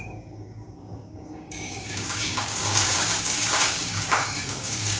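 Oil sizzling under a chapati on a hot pan, an even hiss that starts suddenly about two seconds in and keeps going, with a few light clicks over it.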